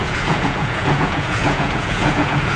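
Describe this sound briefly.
Steam locomotive Speyerbach working hard with a train of passenger coaches, its exhaust chuffing in a continuous rhythm with hissing steam. It grows a little louder as it draws nearer.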